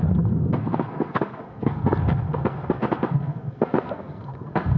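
Aerial fireworks display: a dense, irregular run of sharp cracks and bangs, several a second, over a steady low rumble.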